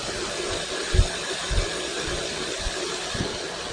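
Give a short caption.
PM-727M milling machine running steadily with an end mill taking a light cleanup pass across the top of a round workpiece: a steady motor and spindle whine, with scattered short, dull thumps throughout.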